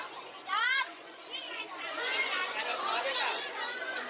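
Children's voices talking and calling out over one another, with two high, rising exclamations in the first second.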